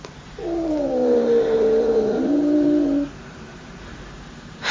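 A young domestic cat gives one long, low yowl of nearly three seconds that dips slightly in pitch near its end. The cat is unsettled by a new kitten brought into the home the day before.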